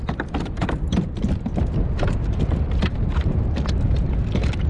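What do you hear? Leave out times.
Rapid, irregular clicking and knocking over a steady low rumble.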